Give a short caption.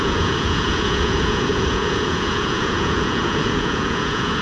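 Steady wind noise rushing over the camera's microphone as the skydiver flies through the air on the jump, loud and even throughout, with slight swells in the gusting.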